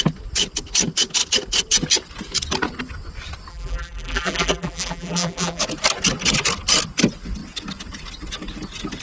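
Ratchet wrench clicking as 12 mm bolts are backed out: two runs of rapid clicks, with a lull of about a second and a half between them and only scattered small metal clicks near the end.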